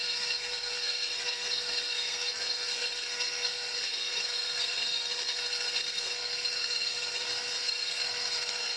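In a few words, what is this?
CNC mill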